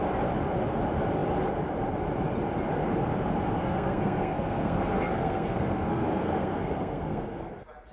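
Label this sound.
freight train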